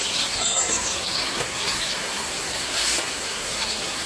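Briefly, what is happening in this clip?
Small birds chirping in short, scattered calls over a steady outdoor background hiss.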